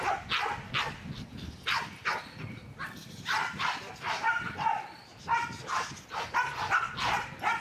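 Dogs barking in rapid, repeated barks, about two or three a second with no pause. These are protective guard barks at a decoy trying to reach the man they are guarding.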